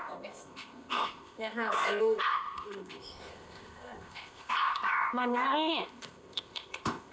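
A dog barking repeatedly in short barks, some with a rising or falling whine. Near the end comes a quick run of sharp clicks or taps.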